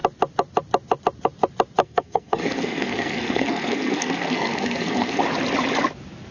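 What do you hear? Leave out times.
A chef's knife slicing garlic cloves on a wooden chopping board: a couple of knocks.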